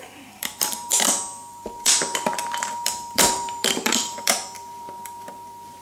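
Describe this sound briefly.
Free-improvised accordion playing made of sparse, sharp clicks and taps on the instrument, each with a short ring.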